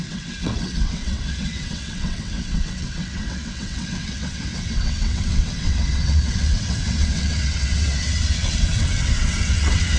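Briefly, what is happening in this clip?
Hawthorn Leslie 0-6-0 saddle tank steam locomotive approaching with its train of coaches, its rumble growing louder as it nears, with a couple of sharp knocks along the way.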